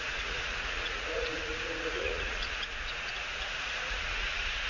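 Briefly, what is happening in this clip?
Animal calls in the evening.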